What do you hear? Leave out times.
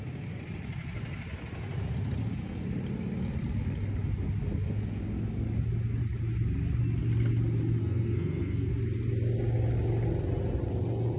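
Loud, steady low rumble of wind and road noise while riding a bicycle through traffic.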